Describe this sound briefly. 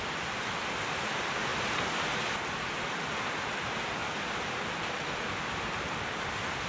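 A steady, even rushing noise with no distinct events or voices.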